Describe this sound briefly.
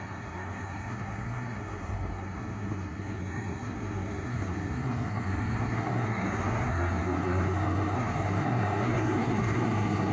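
WM-15A track maintenance trolley's diesel engine running as it drives past towing a ballast hopper wagon.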